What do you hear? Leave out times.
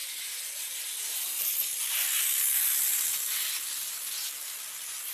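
Märklin model train running on its track: a steady hissing rush of the wheels and motor.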